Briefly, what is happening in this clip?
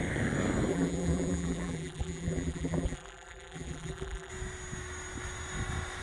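Radio-controlled model helicopter in flight.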